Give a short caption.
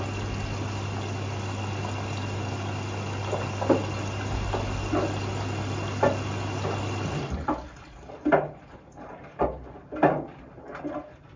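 Siemens front-loading washing machine starting its cycle: a sharp click.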